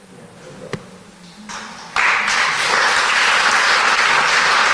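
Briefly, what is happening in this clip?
Small audience applauding.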